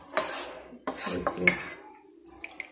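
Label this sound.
spoon and bowl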